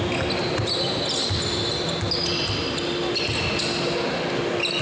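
Basketball shoes squeaking repeatedly on a sports-hall court floor in short, high-pitched squeals, with a few thuds of the ball bouncing.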